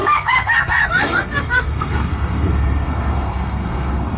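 A sharp click, then a burst of high-pitched cackling laughter, about six quick 'ha' pulses a second, lasting about a second and a half before it fades.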